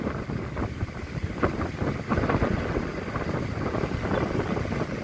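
Wind buffeting the microphone: a gusty, rumbling noise that rises and falls unevenly, with no steady engine tone.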